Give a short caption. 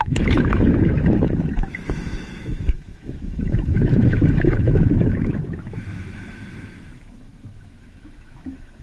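Scuba diver breathing through a regulator, heard underwater.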